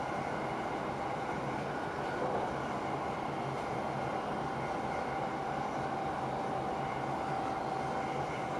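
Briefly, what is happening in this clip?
Train running along the track, heard from inside the driver's cab.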